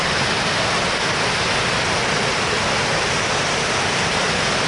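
Flooded mountain river in spate rushing over boulders: a steady, dense noise of fast turbulent water.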